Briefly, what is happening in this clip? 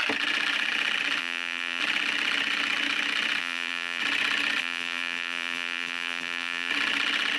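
Small DC motor running steadily, turning a metal ring wheel and wire linkages that work plastic syringe pistons.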